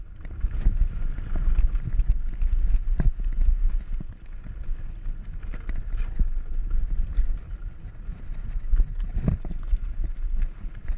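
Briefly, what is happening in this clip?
Mountain bike descending a dirt and gravel trail at speed, with tyres on loose ground and the bike rattling over bumps in frequent short knocks and clatters. Wind buffets the microphone in a steady low rumble underneath.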